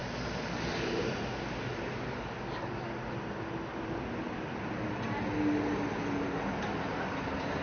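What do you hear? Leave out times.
Steady road traffic at a roadside bus stop.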